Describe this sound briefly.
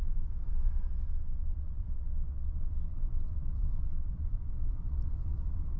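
Steady low rumble of a Renault Sandero Stepway driving slowly in town, heard from inside the cabin: engine and tyre noise.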